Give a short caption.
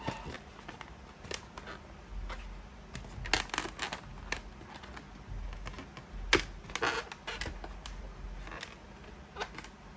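Hands handling and rubbing an inflated latex balloon animal, giving irregular short rubbing and scraping noises with a few sharp clicks.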